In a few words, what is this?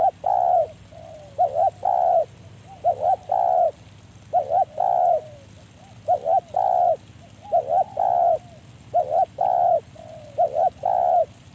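dove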